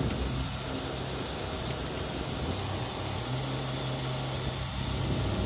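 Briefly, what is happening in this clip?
Volvo 780 semi truck's diesel engine idling steadily, left running to keep air pressure in the suspension, with a thin steady high whine over it.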